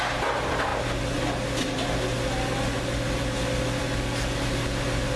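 Steady machine hum of commercial kitchen equipment: a constant drone with a few fixed tones over it, unchanging throughout.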